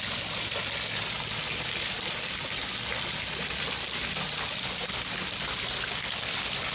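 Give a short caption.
Steady splashing of a pool fountain's water jet falling onto the pool surface, an even rain-like patter.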